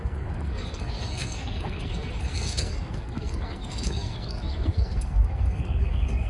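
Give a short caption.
A red roan horse's hooves on soft arena sand as it walks and trots in hand, over a steady low rumble.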